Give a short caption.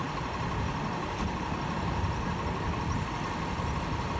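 Fire engine's diesel engine running steadily at low speed.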